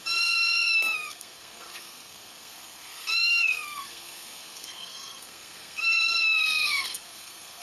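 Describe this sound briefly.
Kittens crying.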